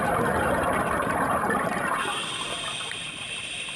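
Scuba regulator exhaust bubbles from the filming diver's exhalation, heard underwater through the camera housing: one long rush of bubbles that eases off near the end.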